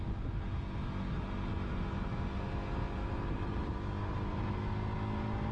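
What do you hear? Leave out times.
Car engine and tyre/road noise while driving: a steady low rumble under a constant engine hum.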